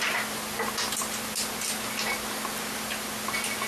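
Irregular light clicks and taps of a hard 3D-printed plastic printer part being handled, more of them in the first couple of seconds.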